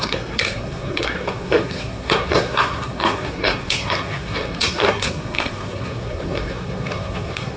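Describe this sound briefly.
Close-up mouth sounds of chicken feet in red chili sauce being bitten and chewed by hand, with many sharp clicks and crunches at an irregular pace throughout, over a low steady hum.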